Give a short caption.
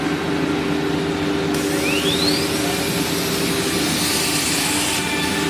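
Nesting CNC router running.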